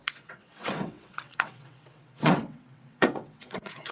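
Wrench working a main bolt loose on an Andersen Ultimate hitch base: a run of separate metal clunks and knocks, with several sharp ones close together near the end.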